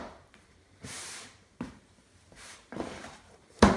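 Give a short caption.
Wet hands stretching and folding a very slack, 88%-hydration sourdough bread dough in an oiled plastic tub.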